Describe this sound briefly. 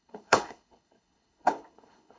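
Small screwdriver prying the bottom housing off an M4 Mac mini: faint scraping and ticks.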